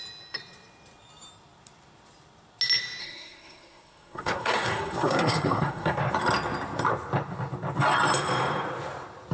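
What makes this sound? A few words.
forging press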